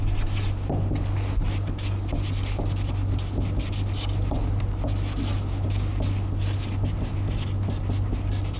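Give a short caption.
Felt-tip marker pen scratching across paper in short strokes as words and a formula are written, with small ticks as the tip touches down; a faint steady low hum underneath.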